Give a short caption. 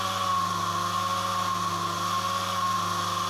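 Countertop blender motor blending bolete mushrooms and water into a spore slurry, with a steady high whine.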